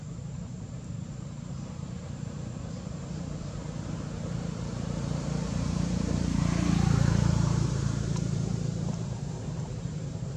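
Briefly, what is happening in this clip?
A motor vehicle passes.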